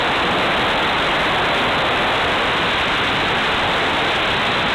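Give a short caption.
Steady, loud rushing noise of airflow over a small onboard camera's microphone on an RC model plane in flight, with no distinct motor or propeller tone standing out.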